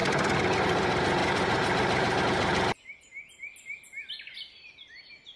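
A tractor engine sound runs loud and rough for about three seconds, then cuts off suddenly. After it, small birds chirp faintly, a short rising chirp repeated over and over.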